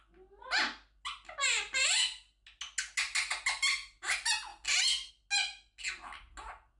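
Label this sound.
parrot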